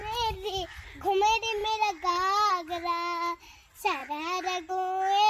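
A young girl singing alone, holding long notes that waver in pitch, in several phrases with a short break about three and a half seconds in.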